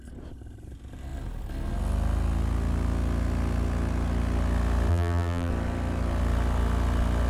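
Paramotor trike engine and propeller speeding up from a low idle about a second in, then running at a steady pitch as the trike taxis across grass.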